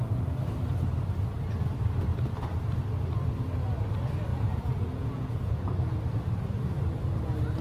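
Busy street ambience: a steady low rumble of traffic with scattered, indistinct voices of passers-by.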